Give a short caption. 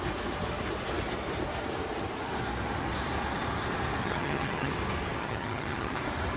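A Standard Corporation combine harvester mounted on a John Deere tractor runs steadily as it cuts and threshes rice paddy.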